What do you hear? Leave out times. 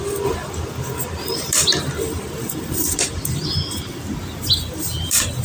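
Irregular sharp clicks and taps as the metal hook and fabric strip are worked by hand, with small birds chirping now and then in the background.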